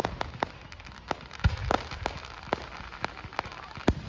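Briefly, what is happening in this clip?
Aerial fireworks going off: dense, rapid crackling with several deep booms from shell bursts.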